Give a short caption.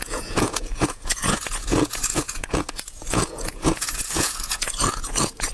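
Thin sheets of ice being bitten, chewed and crushed close to the microphone: dense, irregular crunching and crackling throughout.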